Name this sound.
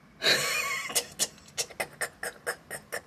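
ticking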